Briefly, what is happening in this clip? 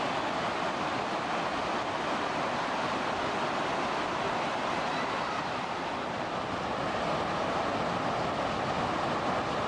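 A creek in flash flood, with muddy high water rushing steadily and loudly over rock ledges and rapids.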